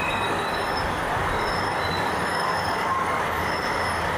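Steady rumble and hiss of slow traffic in a road tunnel, with faint, thin high squeals at several pitches coming and going over it.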